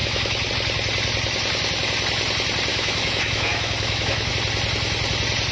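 Band sawmill's drive engine running steadily with a fast, even pulsing, idling between cuts.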